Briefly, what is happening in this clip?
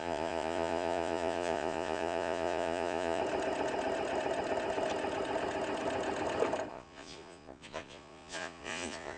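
Janome Continental M7 computerized sewing machine stitching at a steady, even speed through eight layers of denim and on into leather, not slowing on the thick layers.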